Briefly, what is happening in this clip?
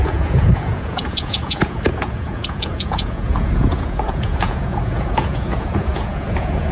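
Hooves of several horses and ponies clip-clopping on brick paving as they walk past.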